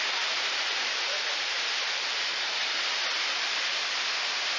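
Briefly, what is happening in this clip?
Waterfall pouring into its plunge pool: a steady rush of falling water, more hiss than rumble.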